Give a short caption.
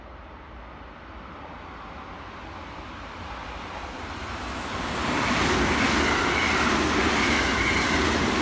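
JR West Special Rapid Service electric train passing through the station at speed without stopping.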